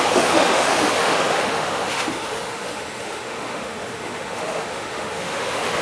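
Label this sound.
waves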